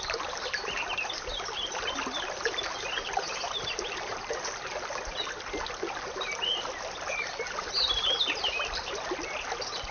Switzerland, Haute Nendaz - Bisse de Millieu - Bisse de Millieu
Near Haute Nendaz, Switzerland, there are breathtaking walks through nature.
This region is known for the bisses, small irrigation canals, running through untouched forests and alongside medieval paths.
23 May 2011, 12:46